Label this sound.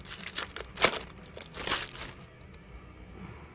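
card pack wrapper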